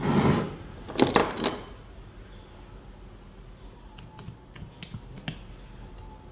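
A brief rustle, then three sharp metallic clicks from pliers handling a soldered wire and nickel tab about a second in. Later, a few light clicks and taps as a nickel strip is pressed into the plastic battery case.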